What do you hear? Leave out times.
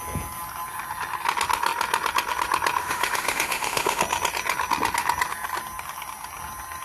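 Battery-powered toy sewing machine: a few sharp plastic clicks as it is handled.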